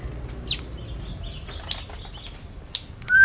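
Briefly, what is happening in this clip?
Small songbirds chirping in an aviary: a few brief high chirps.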